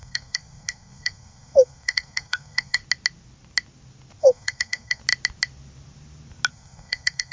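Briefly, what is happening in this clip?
Smartphone touch-keyboard key-press clicks in fast runs of typing, with five short pops between the runs, one each time a chat message is sent.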